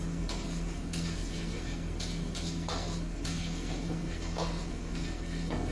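Metal spatula clinking and scraping against a steel wok as noodles are stir-fried, in irregular strokes, over a steady low hum.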